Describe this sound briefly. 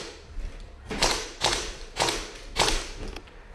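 Gas blowback airsoft rifles firing single shots: about a dozen sharp pops at uneven intervals, some in quick pairs.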